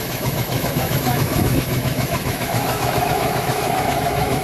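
ALCO WDM3A diesel-electric locomotive's V16 turbocharged engine chugging steadily under load as it hauls the train, with the coach wheels clicking over the rails. A steady higher whine joins about halfway through.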